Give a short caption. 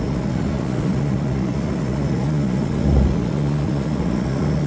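Boeing 737 passenger-cabin noise while taxiing: a steady engine and air-system drone with a constant low hum.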